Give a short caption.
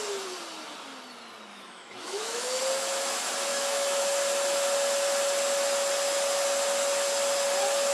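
Dyson upright vacuum cleaner being switched on and off.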